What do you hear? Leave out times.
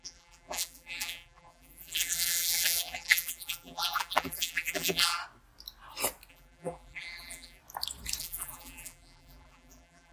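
Biting and chewing into a block of frozen sports-drink ice: irregular crisp crunches.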